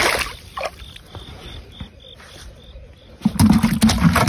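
Water splashing as a hand grabs into a shallow muddy pool. A high chirp then pulses about four times a second in the quiet. About three and a half seconds in, loud wet thrashing and sloshing starts as eels writhe in a plastic bucket.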